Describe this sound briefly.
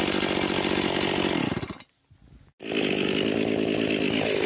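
Stihl two-stroke chainsaw cutting into an ash trunk. The engine pitch dips under load and recovers, with the throttle revved up and down several times between cuts.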